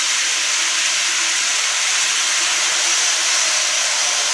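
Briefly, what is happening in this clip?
N-gauge Keikyu electric train models running on layout track.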